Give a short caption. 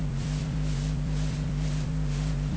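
Steady electrical hum.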